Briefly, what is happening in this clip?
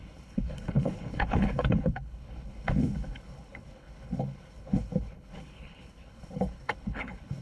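Irregular knocks, taps and clunks of a freshly landed northern pike being handled in a landing net against the kayak, some sharp and loud, with a low rumble of wind on the microphone at times.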